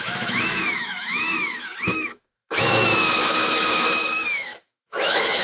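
Cordless drill running a dull hole saw into a plastic golf-cart dash panel, in three trigger bursts with two short stops. The motor's whine rises and falls as the saw bites and frees up.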